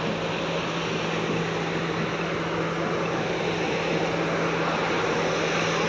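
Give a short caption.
Steady engine and road noise from fire-service vans driving slowly past close by, with a constant low hum underneath.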